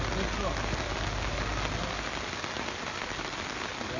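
Steady rain falling on tents and tarpaulins, with faint voices in the distance.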